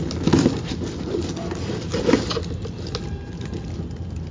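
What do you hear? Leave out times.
Cardboard carton being torn open by hand: irregular tearing and crinkling with sharp knocks of the board.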